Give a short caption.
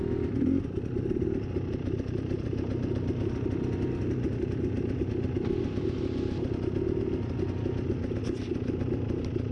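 Two-stroke 300cc enduro dirt bike engines running steadily at low revs.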